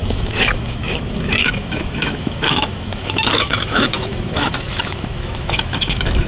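Footsteps crunching on a stony, drained oyster bed, irregular and about once a second, over a steady low rumble.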